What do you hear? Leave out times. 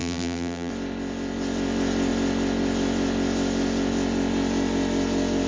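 Saw-sharpening grinder running, its wheel grinding the teeth of a large circular saw blade, over the steady drone of a generator engine.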